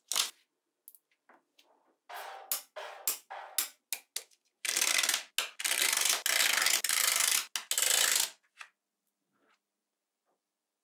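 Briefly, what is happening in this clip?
Small magnetic balls snapping together in sharp separate clicks.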